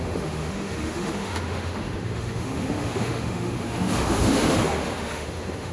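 Shallow seawater sloshing and splashing around wading legs and a clear plastic kayak as a person climbs aboard, with wind on the microphone. A louder surge of splashing comes about four seconds in.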